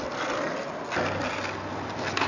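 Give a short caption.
Skateboard wheels rolling on asphalt, with many sharp clacks scattered irregularly throughout as the board is popped and lands.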